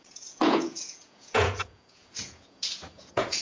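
Steel-tip darts thudding into a dartboard, two sharp hits about a second apart, followed by a few softer knocks and clicks.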